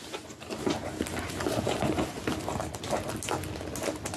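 Pokémon trading cards and packs being handled on a table: irregular light taps and clicks with a soft rustle.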